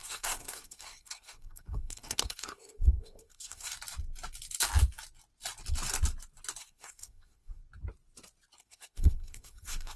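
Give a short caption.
Foil trading-card pack wrappers being torn open and crinkled by gloved hands. Cards are slid and handled.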